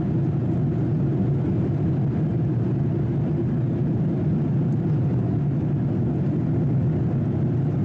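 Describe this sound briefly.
Steady cabin noise of a Boeing 787-8 in flight: engine and airflow noise heard inside the cabin as a deep, even rumble.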